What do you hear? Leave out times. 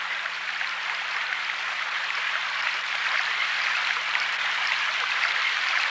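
Flowing stream water, a steady rushing and babbling that fades in and grows gradually louder, with a faint steady low hum underneath.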